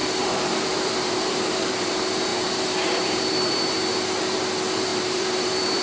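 Steady whooshing of a running fan with a constant high whine, unchanged throughout.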